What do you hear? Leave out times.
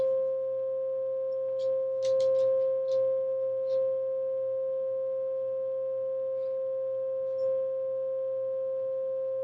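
A steady 528 Hz pure tone, the solfeggio frequency played for energy healing, with a fainter tone about an octave higher.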